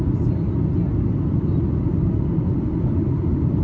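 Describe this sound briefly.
Steady low cabin rumble of a Boeing 737-8 MAX on approach: CFM LEAP-1B engine noise and airflow over the fuselage, heard inside the cabin from a window seat over the wing.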